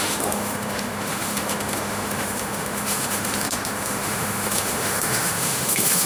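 Water-fed pole brush scrubbing window glass, its water jets pattering on the pane: a soft steady spatter with scattered light ticks over a faint low hum. A louder low rumble comes in near the end.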